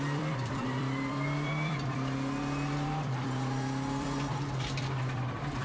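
Rally car engine heard from inside the cockpit, pulling hard up through the gears with quick upshifts every second or so, then a downshift about four and a half seconds in, with a few short sharp cracks at the shift.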